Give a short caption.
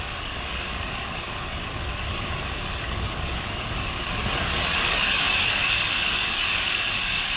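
Wind rushing over a helmet-mounted camera at cruising speed.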